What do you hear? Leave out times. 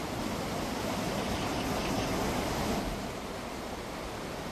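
Steady outdoor rushing noise with scattered low thumps on the microphone.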